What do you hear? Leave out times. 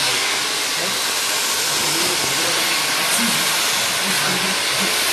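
A 2000-watt CHAOBA hand-held hair dryer blowing a steady rush of air while a round brush styles the hair, the rush dipping briefly now and then as the dryer is moved about the head.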